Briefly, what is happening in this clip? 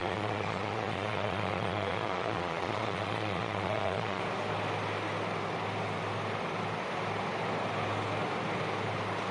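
Steady background noise with a constant low hum and no speech.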